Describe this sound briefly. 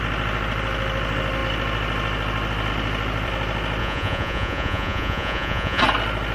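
Mahindra 4540 tractor's diesel engine running steadily while the front loader lifts the pallet forks. Two sharp knocks sound through it.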